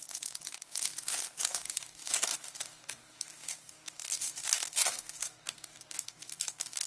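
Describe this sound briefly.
Plastic wrapping crinkling and tearing in irregular, crackly runs as a box of football trading cards and its card packs are opened.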